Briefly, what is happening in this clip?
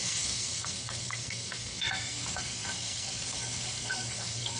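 Crushed garlic sizzling in a little hot oil in a pot while a wooden spoon stirs it, with scattered light knocks and clinks as the spoon and a glass bowl tap the pot.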